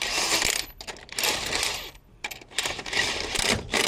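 Small metal parts clinking and rattling in several short spells, like loose hardware being handled.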